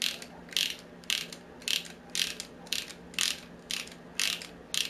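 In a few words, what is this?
ratchet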